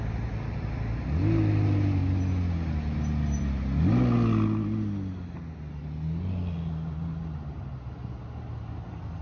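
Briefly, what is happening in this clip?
Sports car engines at idle.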